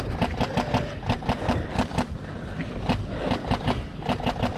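A rapid, uneven run of sharp clicks and knocks, several a second, over a low rumble.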